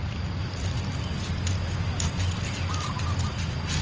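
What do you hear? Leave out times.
Machete cutting and splitting oil palm frond stalks: sharp cracks and taps at irregular intervals.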